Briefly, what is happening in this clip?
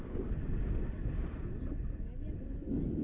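Wind buffeting the microphone of a camera flying with a tandem paraglider in flight.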